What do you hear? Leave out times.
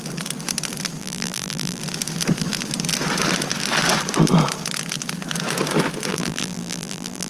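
Brush-pile fire crackling: a dense, irregular run of small sharp pops over a steady hiss as burning cardboard catches the damp branches.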